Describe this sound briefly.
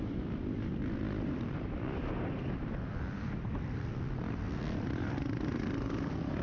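Motocross bike engine running hard under race throttle, heard from the rider's helmet, its note rising and falling through the gears.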